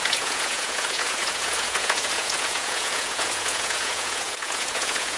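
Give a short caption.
Steady rain, a soft even hiss with occasional sharper drop ticks.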